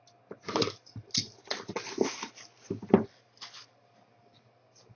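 Sealed cardboard trading-card boxes being handled and set down on a stack: a series of short rustles and scrapes with a few soft knocks, dying away about four seconds in.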